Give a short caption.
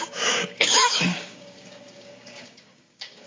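A person coughing: a fit of about five coughs in quick succession.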